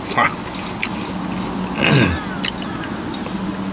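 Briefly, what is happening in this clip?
Beef sizzling and crackling in a frying pan on a portable gas camp stove, with metal tongs clicking against the pan.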